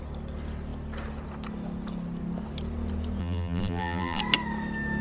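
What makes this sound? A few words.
rooster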